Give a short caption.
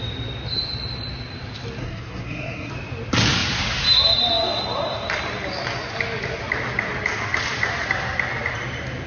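Volleyball play in a large, echoing sports hall: the ball struck and bouncing on the court, short high squeaks of shoes on the floor, and players' voices and shouts.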